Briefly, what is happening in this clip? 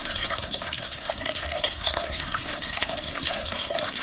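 Steady trickling and bubbling of aquarium water, with many small pops and crackles throughout.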